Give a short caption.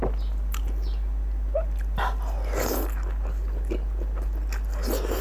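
Close-miked chewing and biting of braised large intestines in chili sauce: wet smacking and sucking, with a few louder slurps. A steady low hum runs underneath.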